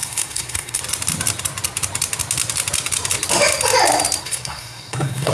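Palm tapping the side of a metal mesh flour sieve in a rapid run of light taps, about five a second, shaking flour through the mesh. The taps stop about three seconds in.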